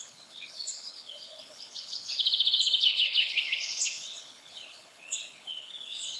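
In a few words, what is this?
songbird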